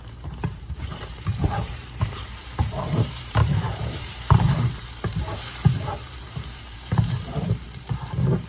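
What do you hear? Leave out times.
Plastic spatula stirring and scraping scrambled eggs with spinach and sausage around a nonstick frying pan, with irregular knocks against the pan, while the eggs sizzle steadily.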